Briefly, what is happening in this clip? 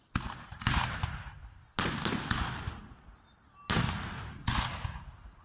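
Aerial firework shells bursting one after another: about ten sharp bangs, some in quick runs of two or three, each trailing off in a fading rumbling echo.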